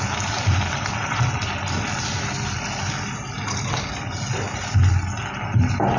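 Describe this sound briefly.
Sauce simmering in a frying pan as a cornflour slurry is poured in and stirred to thicken it.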